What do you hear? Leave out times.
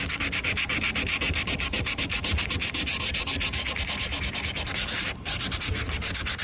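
Fine 800-grit sandpaper rubbed by hand in rapid short strokes over a bare-metal die-cast car body, a dry scratchy hiss.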